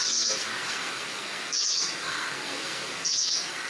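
A bird chirping three times, short high calls about a second and a half apart, over faint outdoor background hiss.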